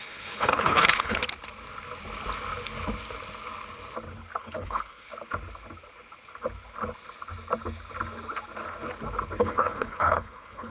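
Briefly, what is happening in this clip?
Surf and whitewater rushing and sloshing around a small capsized skiff, picked up by a boat-mounted action camera.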